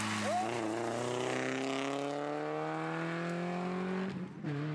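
Rally car engine at full throttle, its note rising steadily through one long pull as it passes. About four seconds in it breaks off and is followed by a short, steadier engine note.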